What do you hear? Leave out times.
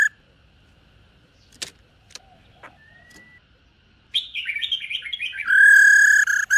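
Black-throated laughingthrush calling.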